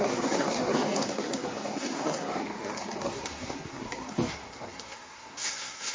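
Wheels of an old mechanic's creeper rolling on a concrete floor, a rattling rumble for about three seconds that fades out, with a single knock a little later. Near the end, a brief scrubbing as a paper shop towel wipes the truck's underside.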